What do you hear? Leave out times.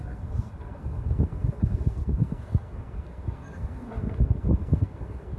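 Wind buffeting the microphone and water lapping against a small boat.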